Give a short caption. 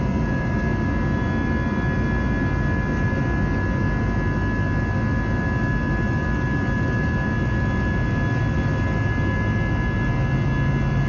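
Airbus A320's jet engines at takeoff thrust during the takeoff roll, heard from inside the cabin: a loud, steady roar with high whining tones over a deep rumble.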